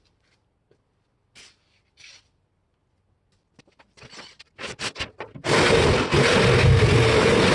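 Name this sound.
power tool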